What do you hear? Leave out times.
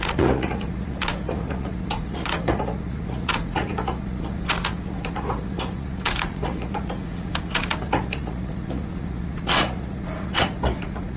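Steel tie-down chain and lever binder clinking as they are handled.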